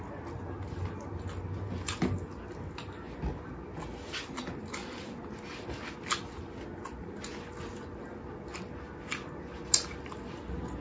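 Close-up eating sounds of roast chicken being chewed, with soft wet mouth noises and scattered sharp clicks, the loudest one near the end.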